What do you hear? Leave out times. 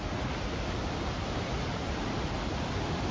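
Steady rushing roar of Crescent Falls.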